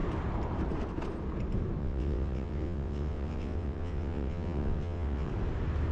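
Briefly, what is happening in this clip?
Street traffic heard from a moving bicycle, with a steady wind rumble on the action-camera microphone.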